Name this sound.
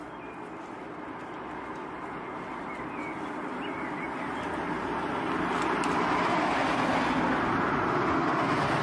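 vehicle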